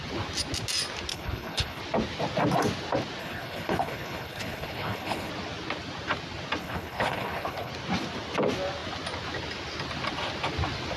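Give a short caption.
Scattered light knocks and clicks as timber is handled on a wooden boat's cabin frame.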